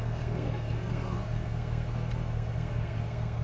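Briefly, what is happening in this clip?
Fifth-generation Chevrolet Camaro idling, a steady low hum heard from inside the cabin.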